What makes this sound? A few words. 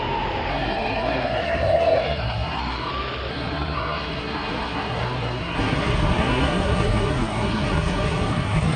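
siren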